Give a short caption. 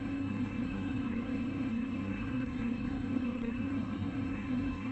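Onboard sound of a radio-controlled helicopter in flight: its motor and rotor make a steady, loud whine with several tones held at an even pitch. A lower hum beneath it fades and comes back a couple of times.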